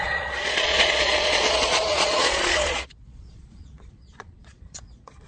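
Toy RC excavator's small electric motors and plastic gears whirring, with a wavering pitch, cutting off abruptly about two and a half seconds in. After that come faint scattered plastic clicks and taps as a toy fuel-pump nozzle is handled.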